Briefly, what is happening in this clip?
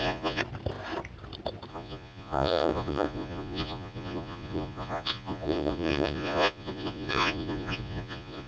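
Close-miked eating: rice vermicelli from spicy chicken soup being slurped and chewed, with scattered small wet mouth clicks.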